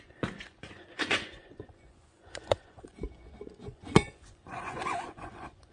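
Scattered light clicks and metallic clinks of tools and small parts being handled, with one sharp click about four seconds in.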